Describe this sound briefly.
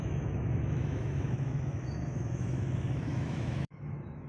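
Steady road-traffic noise of motorcycles and tricycles, heard from a moving bicycle with wind rushing on the phone microphone.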